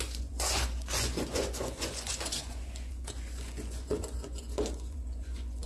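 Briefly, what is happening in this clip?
Pizza cutter wheel pressing through the crisp, flaky puff-pastry crust of a baked pie, the crust crackling and crunching irregularly with sharper snaps now and then, along with the crinkle of the baking paper beneath.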